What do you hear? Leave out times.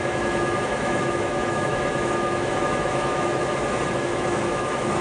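Timesaver 37-inch single-head wide belt sander running steadily, a continuous machine hum with several steady tones.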